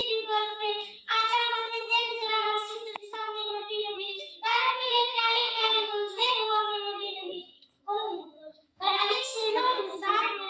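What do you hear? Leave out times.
A young girl's voice through a microphone, reciting in a sung, drawn-out style with long held notes and short pauses between phrases.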